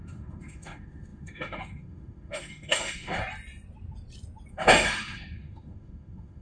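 A few sharp metallic clanks and clinks of railway equipment over a low steady background, the loudest about five seconds in, each ringing on briefly.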